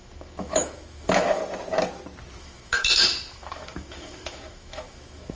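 Two wrenches clinking against the toilet supply-line nut and the shutoff valve as the nut is unscrewed. There are a few scattered clinks and knocks, the loudest cluster about two and a half seconds in.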